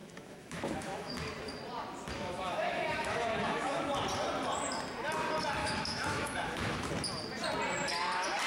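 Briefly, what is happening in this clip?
Basketball bouncing on a gym's hardwood court during play, with players and spectators shouting, all echoing in the hall.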